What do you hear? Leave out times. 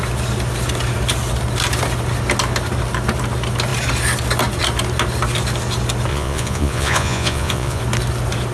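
Scattered light clicks and taps of hands working a part free inside an open metal desktop computer case.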